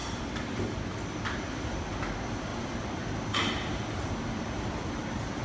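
Turntable pallet stretch wrapper running: a steady mechanical hum, broken by several sharp clicks. The loudest click comes about three seconds in.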